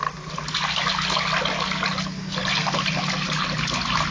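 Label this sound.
water splashing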